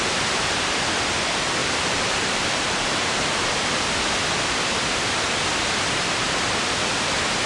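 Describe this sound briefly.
A television set's sound channel gives out loud, steady white-noise static: the BBC1 transmitter has shut down, and the receiver hisses on an empty channel.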